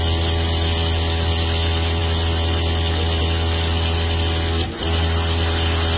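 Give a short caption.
Airbrush compressor running with a steady mechanical hum and a hiss of air as water-based stained-glass paint is sprayed onto a nail tip.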